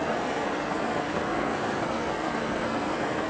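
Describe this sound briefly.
Truck-mounted crane's engine running steadily while it holds a heavy load on its hook.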